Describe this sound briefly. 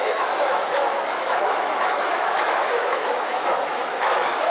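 Open-air city-square ambience: a steady wash of distant traffic and faint far-off voices, with a few brief clicks and knocks scattered through it.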